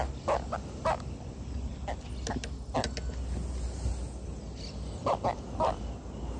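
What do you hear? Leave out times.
An amarillo catfish (Pimelodus maculatus), just landed and held on the line, croaking: short clucking grunts in irregular clusters, some in quick pairs, the fish's distress sound out of water.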